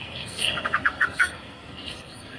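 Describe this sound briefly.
Bulbul nestlings begging at the nest.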